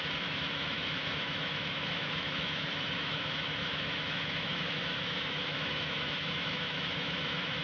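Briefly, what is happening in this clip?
Morbark towable wood chipper running steadily at speed.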